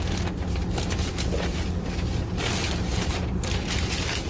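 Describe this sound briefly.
Potting soil being scooped and poured into cut plastic bottle planters and pressed down by hand, the thin plastic crinkling and the soil rustling in irregular scrapes, over a steady low rumble.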